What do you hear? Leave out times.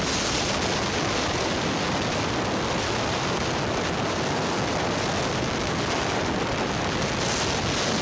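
Loud, steady rush of wind buffeting the phone's microphone, with no other sound standing out.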